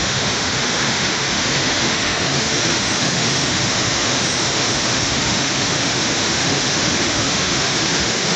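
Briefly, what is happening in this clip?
Waterfall pouring into its plunge pool: a steady, loud, unbroken rush of falling water.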